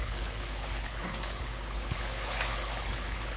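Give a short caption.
Chicken pieces deep-frying in hot refined oil in a kadai: a steady, crackling sizzle, with a few light clicks along the way.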